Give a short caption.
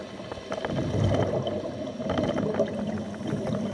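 Underwater sound of scuba breathing through a regulator.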